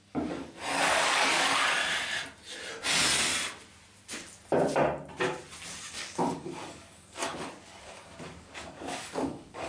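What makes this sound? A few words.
hand plane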